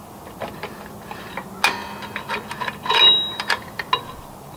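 Small metal clicks and clinks of vise grips and a drum brake spring against the brake shoes and hardware, with one sharp click about two seconds in and a ringing metallic clink about a second later.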